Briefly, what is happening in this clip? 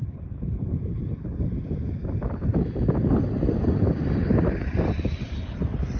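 Wind buffeting the microphone outdoors, an irregular low rumble that swells and dips, strongest late on.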